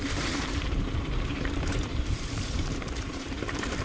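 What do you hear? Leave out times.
Mountain bike being ridden: a steady rush of tyre and wind noise with frequent rattles and clicks from the bike over rough ground, and a steady hum underneath.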